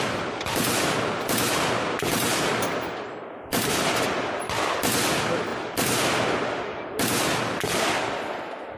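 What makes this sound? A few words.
gunshot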